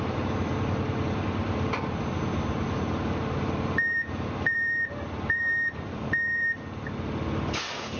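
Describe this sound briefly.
Heavy diesel truck engine idling steadily.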